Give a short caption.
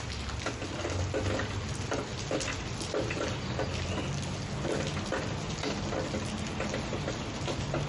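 Rain falling on leaves and a hard ledge: a steady patter with single drops ticking.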